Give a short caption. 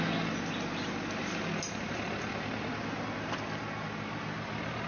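Road traffic: car and truck engines running and tyre noise as vehicles pass.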